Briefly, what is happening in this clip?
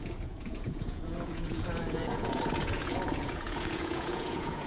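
Wind buffeting the microphone, over the rumbling of a row of metal prayer wheels turning on their spindles as a hand spins them one after another.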